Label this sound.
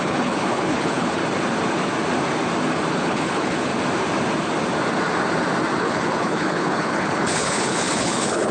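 jet aircraft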